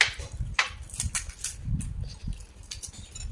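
Crisp pani puri shells cracking as fingers poke them open, with crunching and chewing close to the microphone: a string of irregular sharp cracks over low thumps.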